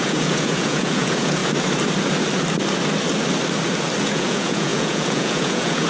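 Light rain falling on a muddy stream and the leaves around it: a steady patter, with a single louder drop tap a little before the middle.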